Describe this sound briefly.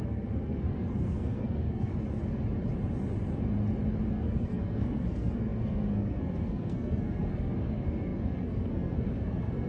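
Steady low rumble of a moving vehicle, running evenly without letting up.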